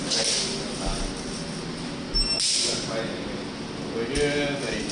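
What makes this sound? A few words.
tape measure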